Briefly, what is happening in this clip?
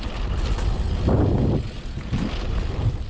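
Mountain bike riding down a dirt trail: a steady low rumble with frequent clicks and rattles from the bike as it rolls over the ground.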